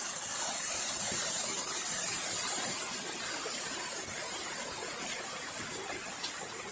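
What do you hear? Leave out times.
Mountain stream rushing over rocks.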